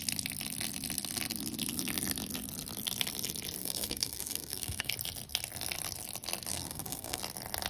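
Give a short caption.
Soaked, soapy sponges being squeezed: wet squelching and crunching squeezes broken by short pauses.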